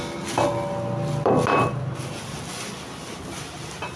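Metal knocks with a brief ring: the stand mixer's stainless steel bowl and wire whisk clanking as they are handled. Four knocks come in the first two seconds, then it goes quiet apart from one small click near the end.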